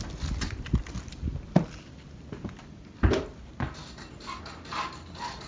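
Scattered knocks and clicks from objects being handled, the loudest about two and a half seconds in.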